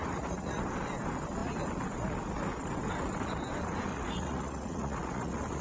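Wind buffeting the microphone over the engine and road noise of a Bajaj Pulsar NS motorcycle cruising at a steady speed.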